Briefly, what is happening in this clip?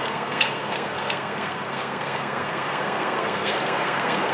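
Steady workshop background noise, with a few light clicks as the brake caliper bracket bolts are handled and started by hand.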